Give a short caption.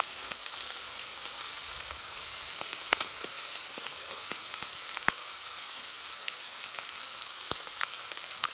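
Rain falling hard, an even hiss with sharp drops tapping close by, growing steadily louder.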